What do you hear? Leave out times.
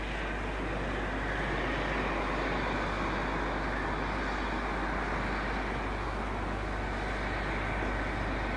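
Class 37 diesel-electric locomotive's English Electric V12 engine running steadily as it hauls tank wagons slowly along the track.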